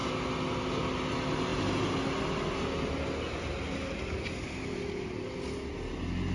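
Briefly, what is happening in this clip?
A vehicle engine running steadily.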